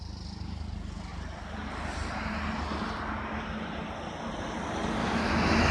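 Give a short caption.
Road traffic passing on a wide road: a steady low rumble with vehicles swelling by and fading away.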